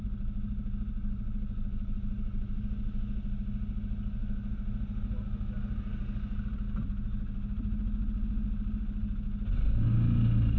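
Off-road vehicle engine running steadily at cruising speed, then getting louder about nine and a half seconds in as it revs up.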